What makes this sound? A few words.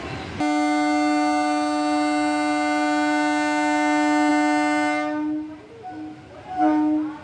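train horn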